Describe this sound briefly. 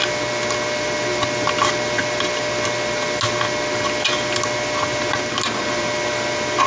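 Small, sharp plastic clicks and ticks, a dozen or so at irregular intervals, from flat ribbon cables being pushed into a circuit board's flat-flex connectors and the connectors' locking clips being pressed shut.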